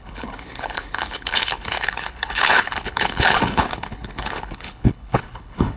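Plastic trading-card pack wrapper torn open along its crimped seal and crinkled by hand, loudest about two and a half seconds in.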